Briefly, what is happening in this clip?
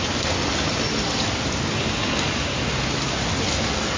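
Steady, even outdoor hiss with no distinct events, like wind or light rain ambience.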